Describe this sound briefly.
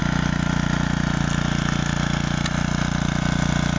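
A small engine running steadily at an even speed.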